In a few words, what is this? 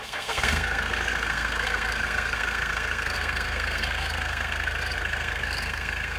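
engine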